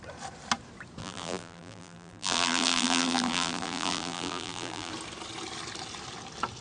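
Maple sap poured from a plastic sap-collection bucket into another bucket, starting suddenly about two seconds in with a full splashing pour that slowly thins out. Before it, a few light knocks from handling the buckets.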